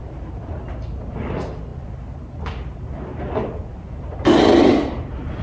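A man breathing hard while pressing a barbell on an incline bench: a few faint short breaths, then a loud forced exhale about four seconds in.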